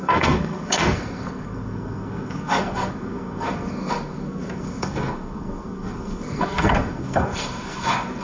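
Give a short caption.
Sheet metal being handled and worked on a manual bending brake: scattered metal knocks and clanks.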